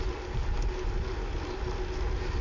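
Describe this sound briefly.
Motor traffic on the road alongside.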